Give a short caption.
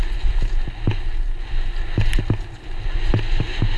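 Downhill mountain bike clattering over a rough dirt trail: rapid, irregular knocks and rattles of the bike over a steady rumble of the tyres.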